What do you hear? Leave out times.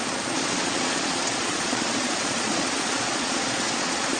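Rain falling: a steady, even hiss with no breaks.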